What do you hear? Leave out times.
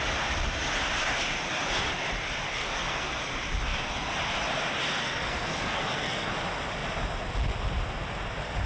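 Twin jet engines of a CF-18 Hornet fighter at taxi power.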